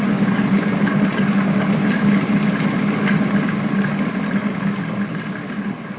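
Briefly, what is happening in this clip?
Scarlett glass electric kettle heating water to the boil.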